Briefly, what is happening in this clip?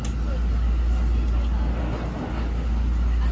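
Hankyu commuter train.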